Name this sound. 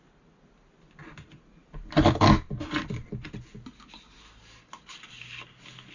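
paper punch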